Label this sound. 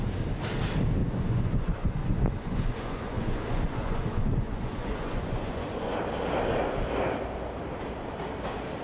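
train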